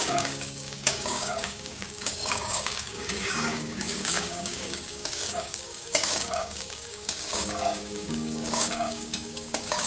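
Rice with carrots, peas and green beans sizzling in a hot oiled wok while a metal slotted spatula scrapes and tosses it, with a stroke about every second. The rice is being stir-fried on high heat.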